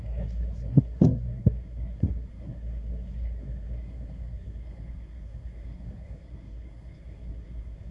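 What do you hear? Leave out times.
A football being struck during goalkeeper drills.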